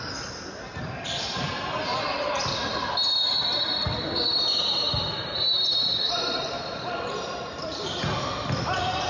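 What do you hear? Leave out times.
Basketball game on a hardwood gym floor: the ball bouncing, sneakers squeaking, and players and spectators shouting, all echoing in the large hall.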